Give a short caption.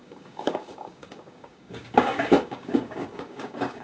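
Boxed action figures being handled and set on a table: irregular knocks, taps and rustles of cardboard window boxes with plastic fronts.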